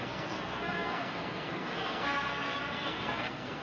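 Busy city street ambience: steady traffic noise and the chatter of a crowd. A vehicle horn sounds about two seconds in.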